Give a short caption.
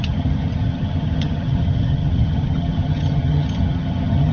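Airbus A350's Rolls-Royce Trent XWB engines at taxi power, heard from inside the cabin as a steady low rumble with a faint hum.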